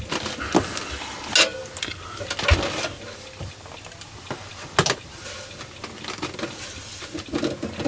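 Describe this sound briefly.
Handling noises from the painted steel case of a vintage valve signal generator being turned over and shifted on a workbench: scattered knocks, scrapes and clicks.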